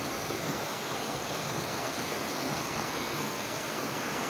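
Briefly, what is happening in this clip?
Mountain stream running in a small cascade between boulders into a pool, a steady rush of water with no breaks.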